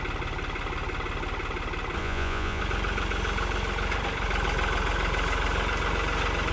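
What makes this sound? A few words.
tractor engine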